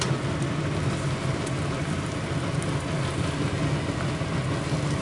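Fried chicken pieces sizzling steadily in bubbling honey mayo sauce in a pan, with a couple of faint clicks.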